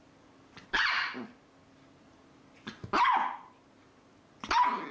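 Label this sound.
dog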